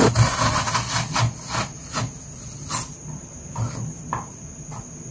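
Potato being slid slowly across the blade of a plastic mandoline slicer: about a dozen faint, short scraping strokes, each one a slice coming off. The strokes come quicker in the first half and thin out later, the loudest about three seconds in.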